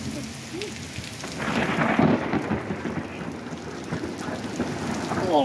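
Steady rain falling, with a thunderclap that breaks with a crackle about one and a half seconds in and rumbles on for about two seconds.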